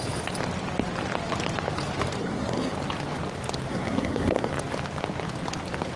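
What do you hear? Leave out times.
Steady rain, with many irregular sharp ticks of single drops striking an umbrella close to the microphone over a light hiss.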